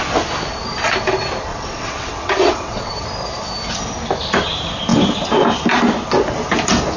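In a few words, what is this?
plug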